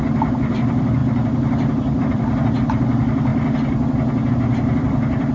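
Steady low background hum with a few faint, scattered clicks.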